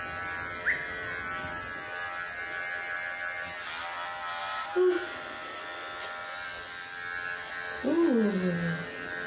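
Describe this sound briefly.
Electric pet grooming clippers running with a steady buzzing hum. A few short squeaky sounds come over it.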